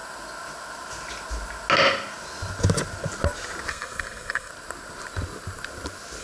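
Handling noise as a camera is picked up and repositioned: a short rustling burst about two seconds in, a few knocks, and one sharp click about halfway through, followed by small ticks, over a faint steady hum.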